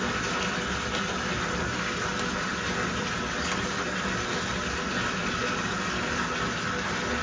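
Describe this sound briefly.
Motorized drain-cleaning machine running steadily, its cable spinning in a drain line clogged with lint and grease.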